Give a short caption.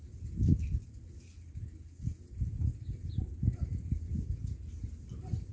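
Puppies play-fighting on gravel: irregular scuffling and crunching of stones.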